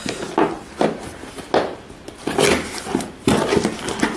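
Packaging of a boxed toy train being opened and handled: a series of short rustles and knocks, with a longer scraping rustle near the end.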